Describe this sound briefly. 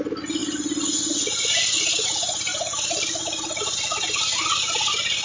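Belt-driven circular saw bench running.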